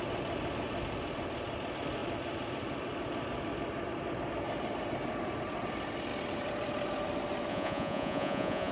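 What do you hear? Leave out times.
Fendt tractor's diesel engine idling steadily.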